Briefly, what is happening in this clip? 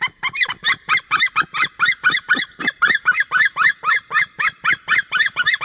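A pair of white-tailed eagles calling together at the nest.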